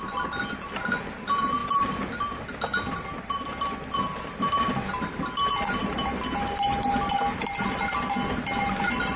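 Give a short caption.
Several goats bleating again and again over the steady rush of a shallow stream.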